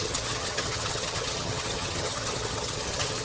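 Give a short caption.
A Norwegian pancake frying in a pan.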